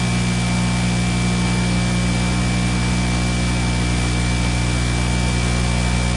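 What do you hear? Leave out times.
Steady electrical mains hum with a stack of low overtones, a thin steady high tone and an even hiss: the background noise of an old film-to-VHS transfer. No sound from the aircraft or the fuel truck is heard.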